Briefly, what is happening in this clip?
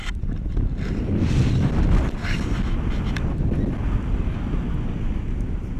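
Wind from a paraglider's flight buffeting an action camera's microphone, a loud steady rumble.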